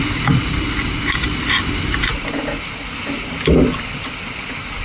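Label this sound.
metal parts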